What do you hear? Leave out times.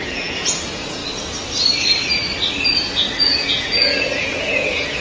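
A chorus of many wild birds calling and singing together: overlapping chirps, trills and whistles.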